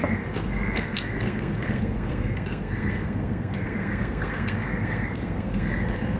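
Close-up eating sounds of a person eating by hand: wet chewing and finger-sucking with scattered sharp mouth clicks, over a steady low hum.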